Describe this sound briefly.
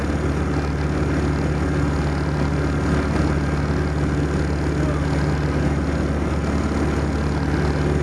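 The 1946 Piper J-3 Cub's engine and propeller droning steadily in flight, heard from inside the small cabin.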